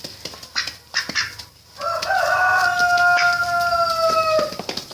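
Footsteps on dry ground. About two seconds in, a rooster gives one long crow that falls slightly in pitch and lasts nearly three seconds.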